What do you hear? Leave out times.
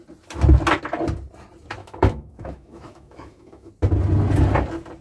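A metal-cased CRT CCTV monitor being shifted and tipped on a wooden workbench.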